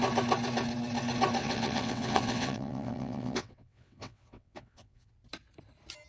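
Wen scroll saw running and cutting a wooden panel, a steady buzzing machine sound with a constant low hum. It stops abruptly a little under three and a half seconds in, and only faint scattered clicks and knocks follow as the fretted piece is handled on the saw table.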